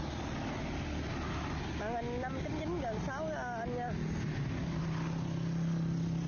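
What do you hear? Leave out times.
Steady low rumble of motor-vehicle engines and street traffic, with voices talking on and off over it.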